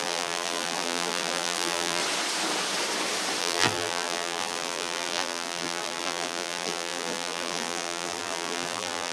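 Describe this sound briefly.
Steady rushing of flowing water, an even hiss, with a few faint clicks of footsteps or snapping twigs.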